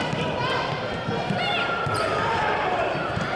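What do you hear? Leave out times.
Basketball game sounds in a gym: a ball bouncing on the hardwood floor, with voices calling out on the court.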